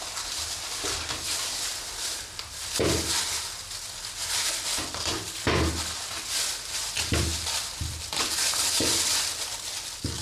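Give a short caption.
Knife work on a raw pork front hock on a stainless steel table: cutting and scraping as the skin is taken off. About eight sharp knocks on the metal table stand out, over a steady hiss.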